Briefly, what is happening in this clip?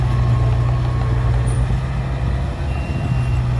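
Diesel engines of small Komatsu D20 crawler bulldozers running steadily under load as they push dirt.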